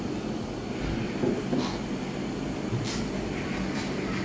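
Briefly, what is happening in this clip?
A steady low hum of room tone, with a few faint soft taps and rustles as hands fit a stiff, rigidized ceramic fiber blanket panel into a steel box frame.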